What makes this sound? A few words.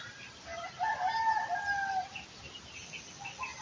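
rooster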